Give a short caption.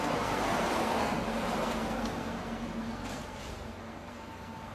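A road vehicle passing by.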